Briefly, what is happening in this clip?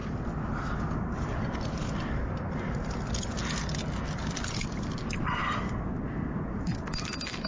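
Trad climbing rack of cams and carabiners clinking and jangling on the harness as the climber moves up the crack, with scattered sharp metal clicks.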